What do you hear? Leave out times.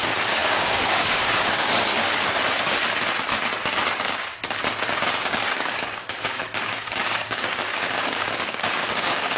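A long string of firecrackers going off in a continuous, rapid crackle of sharp bangs, too fast to count.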